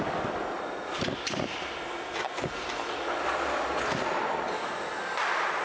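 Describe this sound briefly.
Giken Eco Cycle mechanical underground bicycle park in operation, its lift carrying a bicycle down the concrete storage shaft: a steady mechanical running noise broken by several sharp clanks and knocks.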